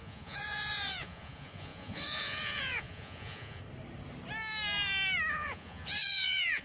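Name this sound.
kitten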